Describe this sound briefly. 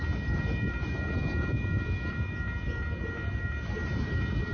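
Union Pacific mixed freight train's cars rolling steadily past, a continuous rumble of wheels on rail with clickety-clack. Over it, the grade-crossing signal's bell rings steadily, as it does while the gates are down.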